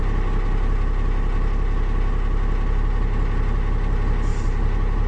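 Dodge Ram's 12-valve Cummins 5.9-litre inline-six diesel idling steadily just after a cold start, heard from inside the cab.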